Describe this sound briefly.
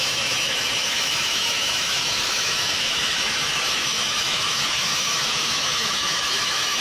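Mushtaba bridge saw's large circular blade cutting through a row of granite blocks: a loud, steady, high-pitched grinding hiss with a faint hum beneath.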